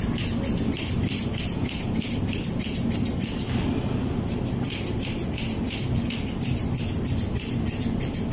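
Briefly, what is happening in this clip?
Grooming scissors snipping through a cat's fur.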